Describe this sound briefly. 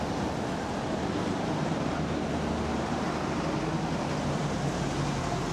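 Steady city street noise: a continuous rushing hiss with a low rumble underneath, unchanging throughout.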